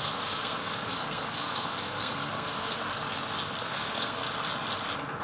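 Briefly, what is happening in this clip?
Brushless motor of an Axial SCX24 micro RC crawler (Injora Fat Viper outrunner) driving the truck up a steep ramp under load, with a steady high-pitched whine. A brief burst comes first.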